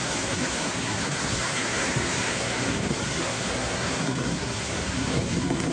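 Ocean waves with wind blowing across the microphone, a steady rushing noise.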